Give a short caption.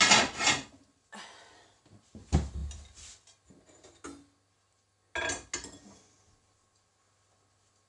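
Clatter and knocks of a wire cooling rack, a glass mixing bowl and a board being handled on a cooker top while a microwaved sponge cake is turned out of the bowl onto the rack. The sound comes in short bursts with silent gaps.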